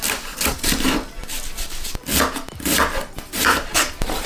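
Kitchen knife chopping celery, carrot and onion for a soffritto: a steady run of short chops, about two to three a second, with a brief pause near the middle.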